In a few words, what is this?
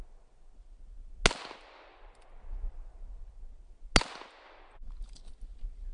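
revolver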